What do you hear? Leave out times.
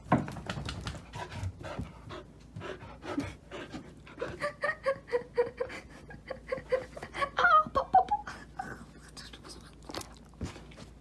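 Old English Sheepdog puppy panting hard with excitement, broken by scattered clicks and knocks.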